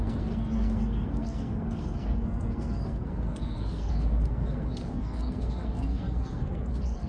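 Birds chirping over a steady low rumble, with a faint murmur of distant voices.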